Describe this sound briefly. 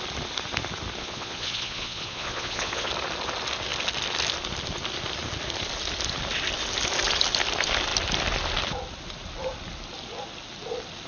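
Potato cutlets shallow-frying in hot oil in a pan over a fire.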